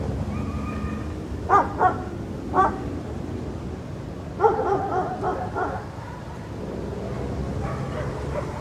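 A small dog barking and yipping in short calls: three sharp yips a little after one and a half seconds in, a quick run of barks around four and a half to five and a half seconds in, and fainter ones later, over a steady low hum.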